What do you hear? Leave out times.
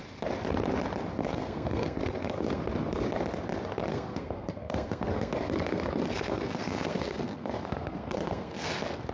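Many fireworks and firecrackers going off in quick succession: a dense, unbroken barrage of bangs and crackles.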